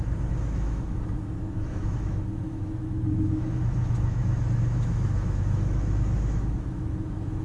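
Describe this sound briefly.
Volvo FM 340 truck's diesel engine running while driving, heard from inside the cab.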